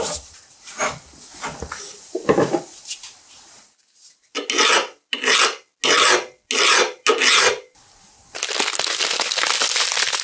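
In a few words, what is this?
belt grinder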